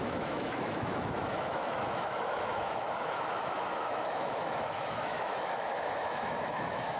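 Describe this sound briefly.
GWR Castle Class 4-6-0 steam locomotive 5043 and its coaches running through at speed.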